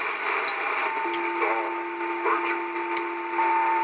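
Two-way radio channel hiss with a few sharp clicks, and a steady two-tone whistle that comes on about a second in and holds over the static.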